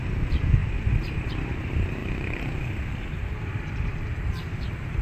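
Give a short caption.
Distant street traffic under a low rumble, with short high bird chirps now and then.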